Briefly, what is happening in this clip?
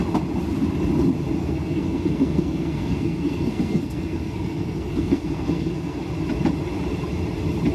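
Train running along the track: a steady low rumble of wheels on rails, with a few faint clicks.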